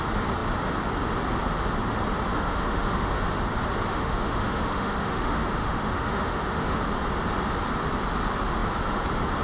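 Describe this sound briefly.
Heavy water from a concrete fountain pouring and splashing into its pool in a steady rush.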